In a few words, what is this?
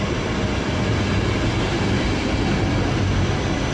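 train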